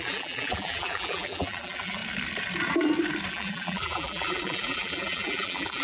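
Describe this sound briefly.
Water pouring from a stone spring's spout into a metal basin, splashing over apple slices being rinsed by hand.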